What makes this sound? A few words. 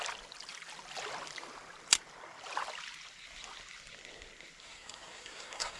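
sea waves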